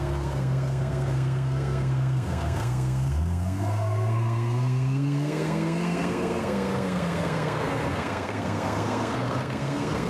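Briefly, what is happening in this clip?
Pagani Zonda F's Mercedes-AMG V12 idling.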